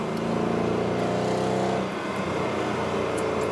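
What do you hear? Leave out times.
Car engine heard from inside the cabin while driving, accelerating.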